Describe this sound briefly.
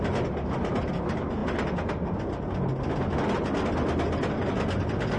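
Yukon Striker coaster train hauled up its steep chain lift hill.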